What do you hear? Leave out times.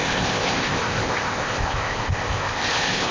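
Ocean surf washing onto a sandy beach.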